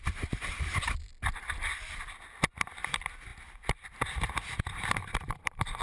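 Handling noise from a camera being moved and gripped: irregular knocks and rubbing against the body, with a brief dropout a little over half a second in.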